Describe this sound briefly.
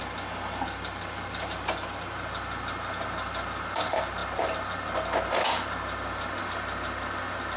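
1950s RCA Victor console record changer humming steadily with faint, fast ticking.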